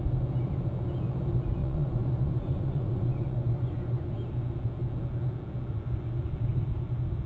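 Steady low rumbling outdoor background noise, even throughout, with no distinct events.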